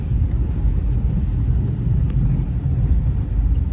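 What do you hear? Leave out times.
Amtrak Acela train running along the track: a steady low rumble with a few faint clicks.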